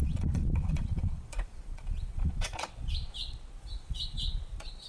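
Clicks and knocks of a lawn mower's folding steel handle being worked into position, loudest in the first second over a low rumble. In the second half a small bird chirps a run of short notes.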